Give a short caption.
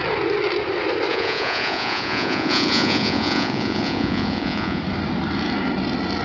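US F-16 fighter jet's engine noise during a low display pass, loud and continuous, its pitch sliding as the jet passes and turns.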